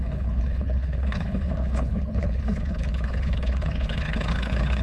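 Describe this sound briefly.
Harley-Davidson Road Glide's V-twin engine running as the motorcycle rides, mixed with wind and road noise, picked up by a camera mounted low by the front wheel.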